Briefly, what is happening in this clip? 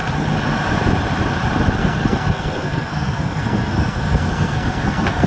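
Steady rush of wind over a bike-mounted action camera's microphone, mixed with tyre noise from a road bike riding on asphalt at about 25 mph.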